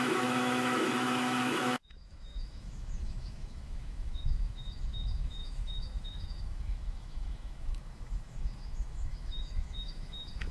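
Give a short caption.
A 3D printer lined with acoustic foam running.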